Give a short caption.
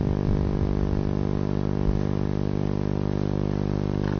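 Barn owls shuffling and preening on wood shavings in a nest box.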